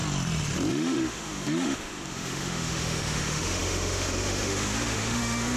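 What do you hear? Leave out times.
Dirt bike engine ridden on a motocross track, rising in pitch and dropping back again and again as the throttle is opened and closed.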